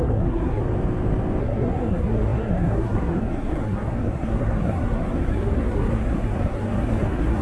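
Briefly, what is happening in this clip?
Yamaha automatic scooter running under way, its engine whine rising slowly over the first two-thirds as it gathers speed.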